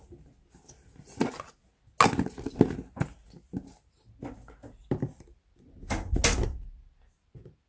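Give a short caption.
Soft glitter slime being poked, pressed and stretched by hand in a plastic tub, giving irregular short clicks and brief sticky squishing bursts.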